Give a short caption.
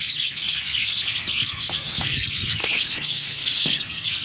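Many small birds chirping together in a dense, unbroken chorus.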